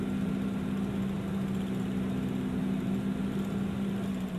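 Bombardier Q400's Pratt & Whitney PW150A turboprop and six-blade propeller running at ground idle, heard from inside the cabin as a steady droning hum. Near the end its pitch begins to fall as the engine winds down.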